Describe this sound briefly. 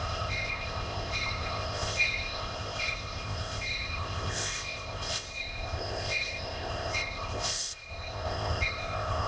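Union Pacific diesel locomotives hauling an empty autorack train pass close by.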